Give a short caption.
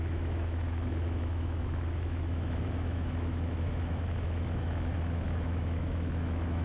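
Cessna 150's four-cylinder engine and propeller at takeoff power during the ground roll.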